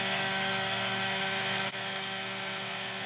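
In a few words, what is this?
bandsaw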